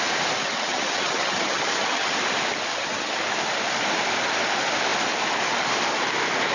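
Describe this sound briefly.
Small mountain stream rushing and splashing over rocks in a little cascade, a loud steady hiss of water.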